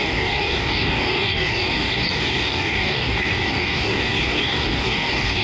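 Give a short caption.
Bush ambience: many small birds chirping and insects chirring over a steady low background noise, with a few slightly louder chirps scattered through.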